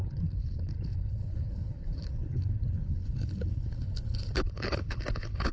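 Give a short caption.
Muffled underwater noise from a scuba diver's camera housing in a flooded cave: a low rumble of exhaled bubbles and water moving past, with scattered knocks and scrapes.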